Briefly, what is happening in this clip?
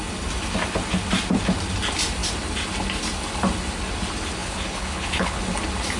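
Knife chopping a garlic clove on a cutting board.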